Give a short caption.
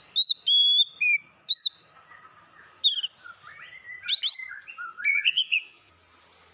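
Oriental magpie-robin singing loudly and energetically: a series of clear whistled notes and short phrases, many sliding up or down in pitch, separated by brief pauses.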